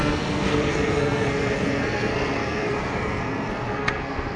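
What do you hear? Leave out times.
Loaded logging truck driving past on the highway: steady diesel engine and tyre rumble that slowly fades as it pulls away, with lighter traffic behind it.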